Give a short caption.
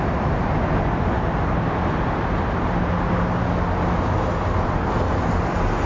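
Motorcycle riding, heard through a helmet-mounted action camera: steady wind and road noise with an engine hum whose pitch shifts up and down a few times.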